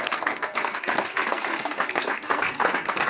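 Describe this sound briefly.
Crowd of guests clapping, a dense, irregular applause.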